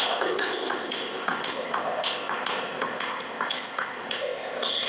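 Table tennis balls clicking off paddles and tables, quick irregular knocks from several rallies at once.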